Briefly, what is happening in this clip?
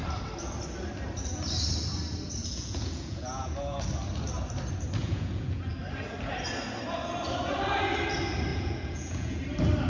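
Futsal ball being kicked and bouncing on a wooden indoor court, with players' shouts and calls echoing around a large sports hall.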